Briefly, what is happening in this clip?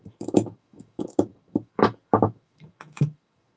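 Light metallic clicks and scrapes of a T-handle socket wrench working the screws on an old Dacia alternator's aluminium end frame.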